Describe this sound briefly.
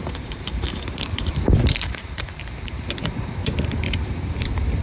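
Handling noise of small plastic parts, a cooler drain plug and gasket, being picked up and turned in the hand: scattered light clicks and rattles.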